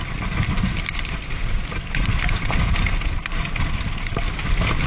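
Mountain bike riding fast down a bumpy dirt trail: a steady low rumble of tyres and wind on the microphone, with irregular clicks and knocks as the bike rattles over the bumps.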